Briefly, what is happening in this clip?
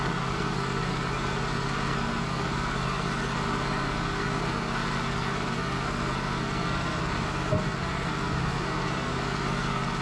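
Wood-Mizer LT35 sawmill's engine running steadily at an even speed.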